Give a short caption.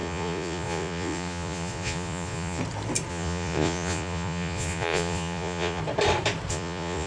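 Dried fish frying in a shallow layer of oil in a pan, with a steady sizzle. A few sharp clicks come from metal tongs knocking against the pan as the pieces are turned.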